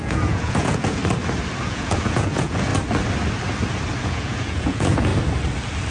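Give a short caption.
Aerial fireworks display: a rapid run of sharp bangs and crackles over a continuous low rumble.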